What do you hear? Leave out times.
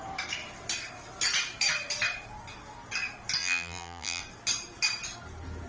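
Steel spoon clinking and scraping against stainless-steel bowls in a string of irregular strokes, some ringing briefly, as curd is spooned out of a small bowl into the semolina mix.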